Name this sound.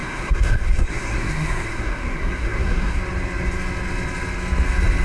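outboard motor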